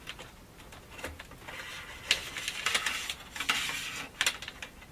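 Wires rustling and scraping as they are pulled through a hole in the side of a metal alarm-panel enclosure, with scattered small clicks and taps.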